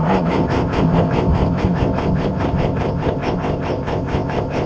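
1951 Ford E493A's side-valve four-cylinder engine being turned over by its starter motor on a cold first start with the choke out, churning in an even, quick rhythm without catching.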